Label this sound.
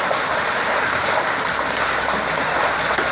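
rain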